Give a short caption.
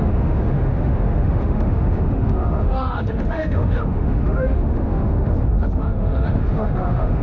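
Wind rushing over the helmet or hand camera's microphone during a tandem parachute descent under canopy: a loud, steady rush with no breaks.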